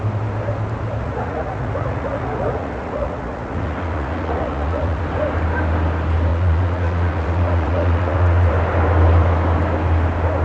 Niebla, Valdivia, Los Ríos, Chili - LCQA AMB NIEBLA FROM TOP EVENING LARGE DOGS REVERB CAR PASSING AIRY MS MKH MATRICED
This is a recording of Niebla from a top hill during evening. I used Sennheiser MS microphones (MKH8050 MKH30) and a Sound Devices 633.
Provincia de Valdivia, Región de Los Ríos, Chile, 24 August 2022, 20:00